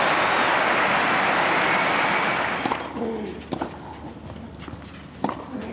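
Stadium crowd applauding a winning tennis shot, fading out about three seconds in. Then a tennis ball is struck by rackets in a rally, a couple of sharp pops, the loudest near the end.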